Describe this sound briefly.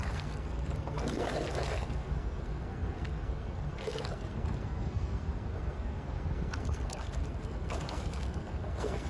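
Shallow creek water rushing over rocks, broken by several brief splashes as spawning carp thrash in the shallows.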